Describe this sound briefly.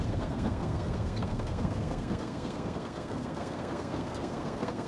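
Steady rain falling.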